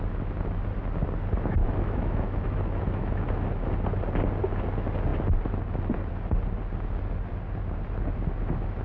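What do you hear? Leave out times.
Scuffling and blows of a fistfight on an old 1930s film soundtrack: scattered short thuds over a steady low hum and hiss.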